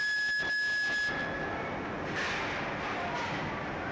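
Loud, steady din of a porcelain factory floor: conveyor machinery running, with the clatter of plates being handled. Near the start a loud, high, steady tone sounds for just over a second, then stops.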